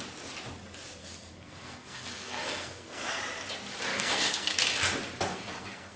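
Clothing rustling as two people embrace, then a few footsteps on a hard floor as one of them walks away.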